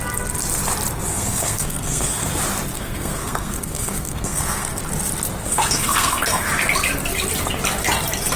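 A hand mixing and squeezing a damp dough of chopped cabbage, onion, gram flour and rice flour in a steel bowl as water is worked in: faint wet squishing and rustling with a few light ticks.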